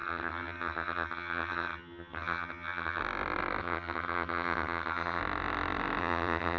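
M134 six-barrel minigun firing a long continuous burst, the shots merging into one steady buzz, with a brief break about one and a half seconds in.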